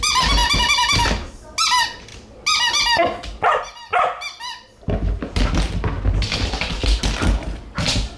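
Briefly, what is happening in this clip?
A squeaky toy squeezed in quick runs of high squeaks, mixed with a Samoyed puppy's yips.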